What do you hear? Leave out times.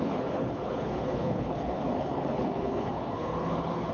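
Car engine and tyre road noise heard from inside a moving car, the engine note rising and falling slightly. It is sped up to two to two-and-a-half times normal speed, so it is raised in pitch.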